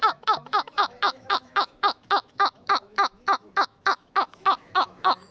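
A man laughing hard in a high, rapid, regular rhythm of short falling 'heh' pulses, about four a second, without a break.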